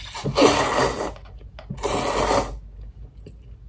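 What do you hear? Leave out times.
A person slurping instant noodles from chopsticks.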